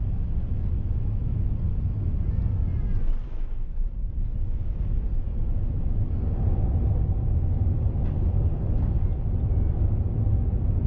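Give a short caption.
Loud, steady low roar inside a four-engine airliner's cabin as it lands and rolls out on a rain-soaked runway.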